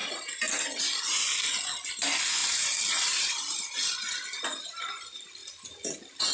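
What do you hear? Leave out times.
Steel kitchen utensils clinking and knocking: a spoon against a steel bowl and containers being handled.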